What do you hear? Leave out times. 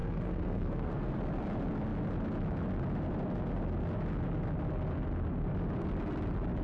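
Falcon 9 first stage's nine Merlin engines firing during ascent: a steady, loud, deep rumble.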